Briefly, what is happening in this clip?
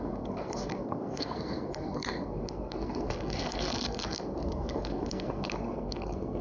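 A man chewing food close to the microphone.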